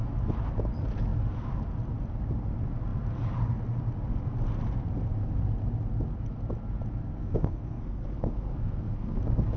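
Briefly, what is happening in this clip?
Saab 96 V4 engine and road noise heard from inside the cabin.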